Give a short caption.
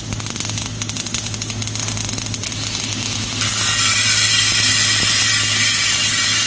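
MAG (gas metal arc) welding torch running a vertical 3G weld on a metal plate: a steady, dense arc crackle over a constant low hum.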